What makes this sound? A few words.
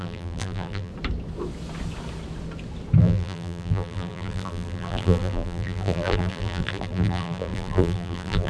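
boat engine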